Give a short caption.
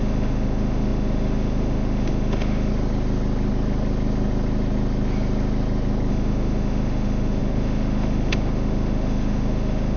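The 1.4-litre Duratorq TDCi (DV4) four-cylinder diesel of a Ford Fiesta MK7 idling steadily at about 850 rpm, heard from inside the cabin. A few faint clicks sound over it.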